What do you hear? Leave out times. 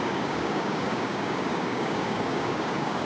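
Shallow mountain stream rushing and splashing over rocks and cobbles: a steady, unbroken rush of water.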